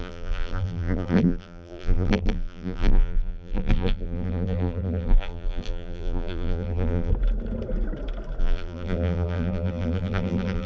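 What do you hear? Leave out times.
Underwater sound heard through a camera's waterproof housing: a muffled low rumble of moving water, with scattered clicks and knocks throughout.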